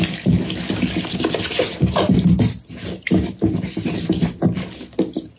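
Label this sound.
washing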